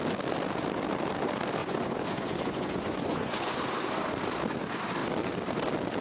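Wooden roller coaster train running fast along its wooden track, heard from on board with loud, steady wind noise on the microphone.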